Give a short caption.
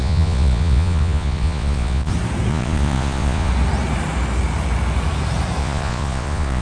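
Steady vehicle noise with a continuous low rumble.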